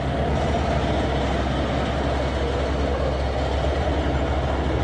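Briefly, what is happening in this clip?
Vibratory pile-driving hammer running steadily on a corrugated concrete sheet pile as the pile sinks into the ground, a continuous heavy hum and rumble without separate hammer blows.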